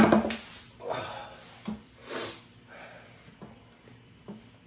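A man sitting down at a wooden table with a stainless steel bowl of ramyeon: a loud rustle and thump at the start, then a couple of short noisy breaths and a few light clicks of spoon and chopsticks against the bowl.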